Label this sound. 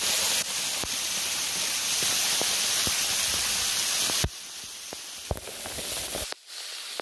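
waterfall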